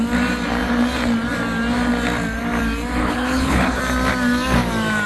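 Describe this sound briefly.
Nitro RC helicopter (XL Power Specter V2) with an OS 105 two-stroke glow engine fitted with a dual glow plug head, running on 20% nitro and flying hard aerobatics.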